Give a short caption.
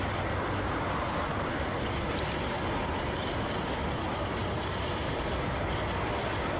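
Freight train of covered hopper wagons rolling past, a steady rumble with wheels clattering over the rails.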